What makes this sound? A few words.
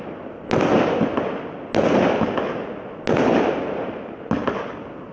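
fireworks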